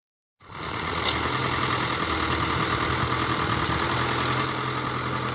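New Holland farm tractor's diesel engine running steadily under load while pulling a disc harrow. It cuts in abruptly about half a second in.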